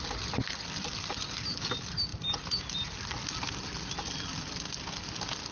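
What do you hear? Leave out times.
Birds calling.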